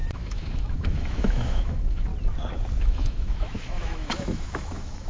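Steady wind rumble on the microphone, with small waves lapping against a kayak hull and a few faint ticks.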